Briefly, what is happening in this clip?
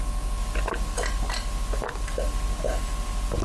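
A person gulping beer from a glass: a string of short, irregular swallowing sounds.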